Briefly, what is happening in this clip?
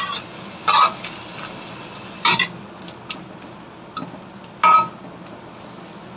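Metal spatula clanking and scraping against a stainless-steel wok while sliced bitter gourd is stirred: about six separate sharp clanks.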